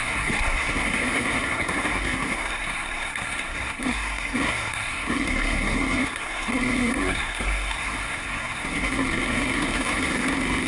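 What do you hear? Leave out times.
2012 KTM 300 XC-W dirt bike's two-stroke single-cylinder engine running under way.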